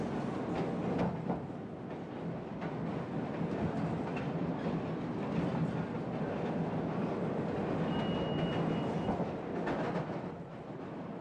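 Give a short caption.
Chicago L rapid transit train running on the elevated Loop tracks, its wheels clattering over rail joints and switches.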